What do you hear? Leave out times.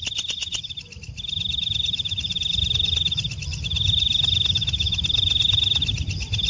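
Katydid (walang kecek) stridulating.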